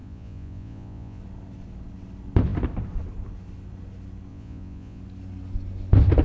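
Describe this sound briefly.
Aerial firework shells bursting.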